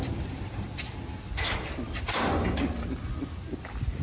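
Red sheet-steel gate clanking and banging, a few separate metallic hits with the loudest about two and a half seconds in, as it is worked and pulled open.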